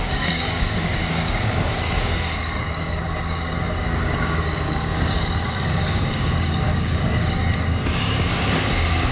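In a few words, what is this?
tractor engine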